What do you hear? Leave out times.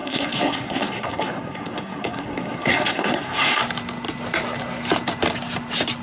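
Snap fasteners clicking shut and the stiff panels of a folding photo lightbox being handled and flexed: irregular sharp clicks and light knocks, over a steady low hum.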